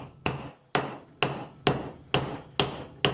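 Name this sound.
hammer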